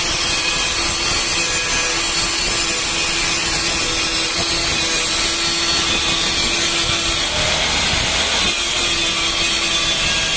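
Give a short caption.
Angle grinder on a homemade sliding jig, its cutting disc grinding a bevel along the edge of a ceramic wall tile: a steady high motor whine mixed with gritty grinding noise.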